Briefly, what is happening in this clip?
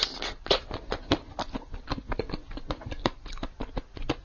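Close-miked crunching and chewing of a frozen ice treat with a red shell.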